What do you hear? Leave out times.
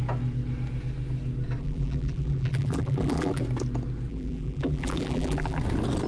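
Hand tools scraping and clinking against the steering damper's mounting hardware.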